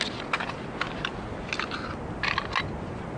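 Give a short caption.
Small metal tin being handled: a scatter of light clicks and taps as its lid and contents are worked and it is set down.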